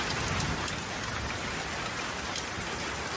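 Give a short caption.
Heavy rain pelting an asphalt parking lot and parked cars: a dense, steady hiss.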